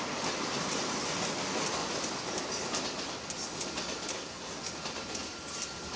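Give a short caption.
Canadian Pacific freight train's tank cars and covered hoppers rolling past, wheels clicking over the rail joints.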